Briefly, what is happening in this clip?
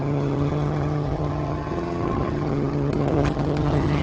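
KTM Duke 390 single-cylinder engine under hard acceleration.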